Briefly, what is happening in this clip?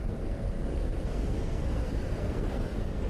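Motorcycle riding at speed: a steady rush of wind on the microphone with the engine's drone underneath.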